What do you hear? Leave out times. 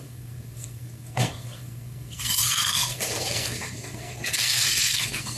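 Teeth being brushed with a toothbrush.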